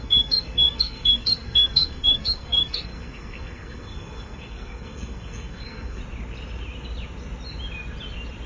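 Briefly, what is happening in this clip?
A songbird singing clear, evenly repeated high notes in three phrases.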